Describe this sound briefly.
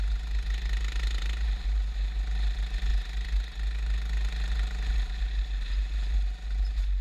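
Junior sprint car engine running at speed on a dirt track, heard onboard with a heavy low rumble.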